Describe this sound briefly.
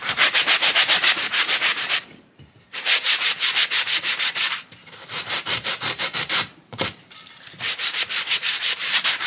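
Hand sanding block with sandpaper rubbed quickly back and forth along a wooden guitar neck, sanding off dried clay-mud stain.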